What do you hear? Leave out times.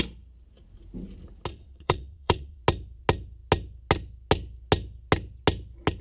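Hammer and chisel knocking the old brick-on-edge coping and weak mortar off a brick garden wall.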